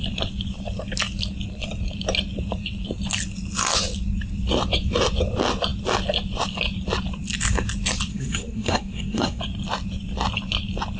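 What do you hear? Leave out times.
Close-up chewing and crunching of crisp fuchka (panipuri) shells with their filling: many sharp, irregular crackles and wet chewing.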